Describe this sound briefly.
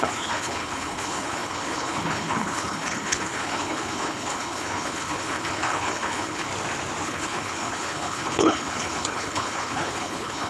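Steady rain falling, an even hiss.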